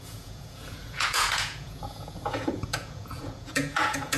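A screwdriver and screw knocking and scraping against a washing machine's stainless steel drum while a drum lifter screw is being fitted. There is a short scrape about a second in, then a few light clicks.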